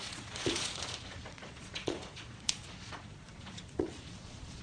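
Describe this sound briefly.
Nearly flat knobby mountain-bike tyres rolling over gritty concrete.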